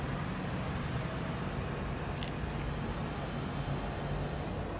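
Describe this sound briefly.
Insects trilling in one steady, unbroken high note, over a low, steady rumble.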